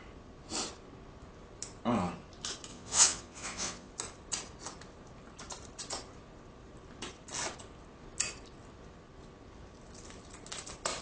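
Snow crab leg shells being snapped and cracked apart by hand: an irregular string of sharp cracks and clicks, the loudest about three seconds in, with some eating sounds between them.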